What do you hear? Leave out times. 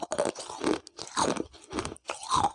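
Crunching and chewing mouth sounds made right against a lapel microphone: a dense, rapid run of crisp crunches and wet clicks.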